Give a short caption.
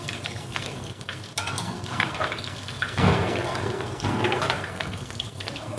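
Coated chicken drumsticks sizzling and crackling as they deep-fry in hot oil in a steel kadhai. A wire skimmer knocks and scrapes against the pan as they are lifted out.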